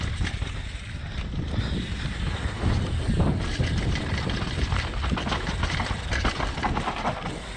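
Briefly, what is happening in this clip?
Downhill mountain bike descending a dry dirt forest trail at speed: wind buffeting the helmet or chest camera's microphone, tyres rolling over dirt and roots, and a constant rattle and knock of the bike over the bumps.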